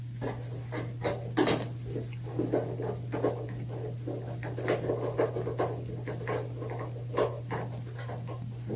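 Hand screwdriver working on a shower panel: irregular small clicks and scrapes, with a louder knock a little under two seconds in, over a steady low hum.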